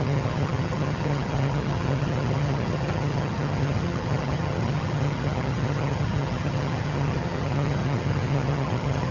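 Steady low rumble and engine noise played by an Airbus A320 full flight simulator's sound system as the aircraft rolls along the runway after touchdown. A sharp click sounds near the end.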